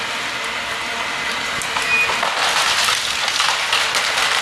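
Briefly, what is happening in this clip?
John Deere 1470E forestry harvester's diesel engine and hydraulics running steadily.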